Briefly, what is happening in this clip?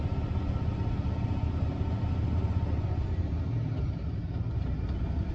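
Semi log truck's diesel engine running steadily while driving slowly, heard from inside the cab, with tyre and road noise from the rough dirt road.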